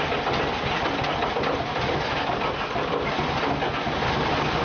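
A WWII-era Chevrolet truck's inline-six engine running steadily, with a fast clatter. It has just fired up on a shot of ether, after decades of sitting, and is fed only by the fuel in its flooding carburetor.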